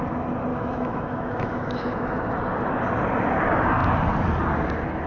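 Forte 250 motorcycle running at road speed: a steady engine hum mixed with wind and road noise. It swells about four seconds in and eases near the end.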